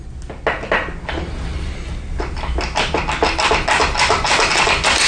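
Light metallic clicking and clinking as a camshaft bearing cap is worked loose by hand from the aluminium cylinder head of a Hyundai 2.4 GDI engine. The ticks come quicker and louder over the last couple of seconds as the cap comes free.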